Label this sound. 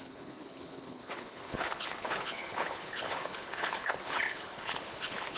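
insects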